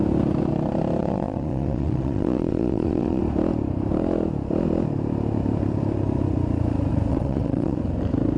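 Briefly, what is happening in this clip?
Dirt bike engine, close to the helmet camera, revving up and down as the bike climbs and weaves along a rocky trail, with rattles and knocks from the rough ground.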